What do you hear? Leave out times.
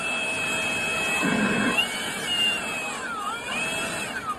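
Leaf blower running, a steady rush of air from its nozzle with a motor whine that wavers and dips in pitch a few times.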